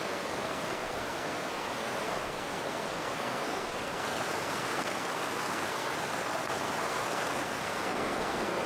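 Mountain river flowing: a steady rush of water with no let-up.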